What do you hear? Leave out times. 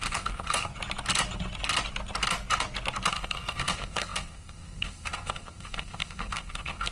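Continuous typing on a Cherry MX Silent Keyboard (G80-3494) fitted with Cherry MX Silent Red switches: a steady run of soft keystrokes, the switches dampened against noise both when a key bottoms out and when it springs back.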